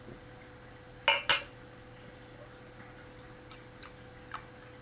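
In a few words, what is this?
glass bottle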